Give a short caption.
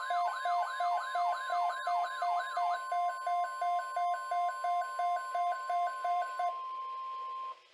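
NOAA Weather Radio Emergency Alert System tones for a severe thunderstorm watch. There are three short screechy SAME data bursts.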